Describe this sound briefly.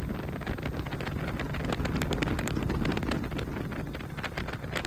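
Boat motor running at speed with the hull on plane, under heavy wind buffeting on the microphone and rushing water.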